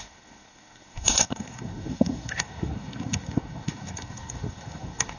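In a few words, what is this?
keys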